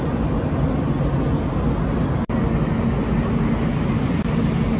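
Steady low rumble of city traffic from the streets below a high-rise, with a faint hum underneath; the sound cuts out for an instant about halfway.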